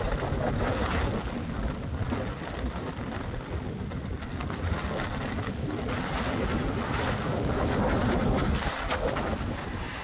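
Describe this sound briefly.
Storm wind gusting onto the microphone.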